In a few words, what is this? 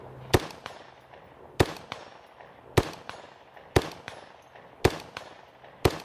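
rifle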